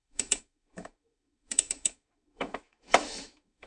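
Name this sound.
computer keyboard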